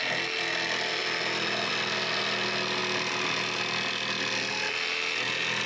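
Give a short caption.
SKIL corded jigsaw cutting through a fiberglass bus roof.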